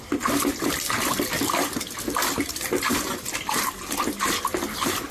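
Water splashing irregularly in short, uneven bursts as a Shiba Inu plays in it.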